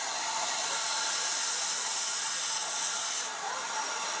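Steam hissing steadily from Southern Railway Lord Nelson class 4-6-0 No. 850 as it stands at a platform, the hiss easing a little about three and a half seconds in.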